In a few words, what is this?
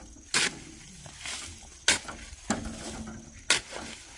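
rock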